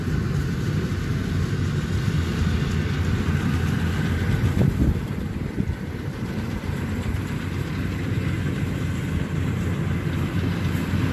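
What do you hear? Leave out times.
Yanmar YH 850 combine harvester running steadily while harvesting rice, gradually growing louder as it approaches.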